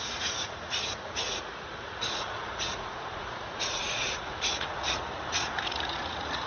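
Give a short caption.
Aerosol spray-paint can sprayed in a rapid series of short hissing bursts, a few held longer.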